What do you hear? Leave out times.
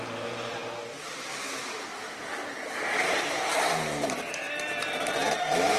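Trabant P60 rally car's two-stroke two-cylinder engine revving hard under acceleration.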